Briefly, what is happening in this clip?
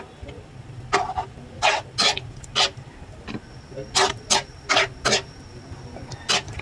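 A spoon knocking against the metal wok as a sauce with vegetables is stirred.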